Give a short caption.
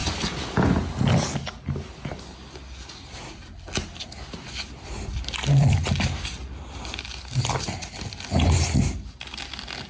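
A dog licking its lips and chewing, with irregular wet smacks and clicks.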